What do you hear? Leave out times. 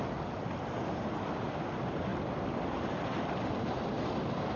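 Rushing of water from a passing ship's bow wave and wash, mixed with wind buffeting the microphone.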